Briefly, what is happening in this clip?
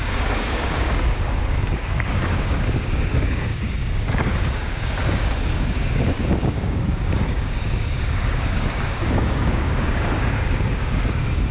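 Wind buffeting the microphone during a fast mountain-bike ride, with a steady low rumble underneath.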